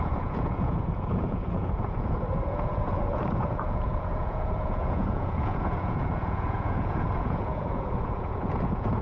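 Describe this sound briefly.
A 2015 Honda CG 150 Fan's single-cylinder engine running under way, with steady wind rush on the microphone and a few sharp knocks; the engine pitch rises and falls slightly a couple of times.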